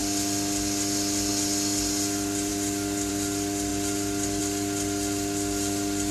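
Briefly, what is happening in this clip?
Electric potter's wheel running at a steady speed, its motor giving a constant, even hum.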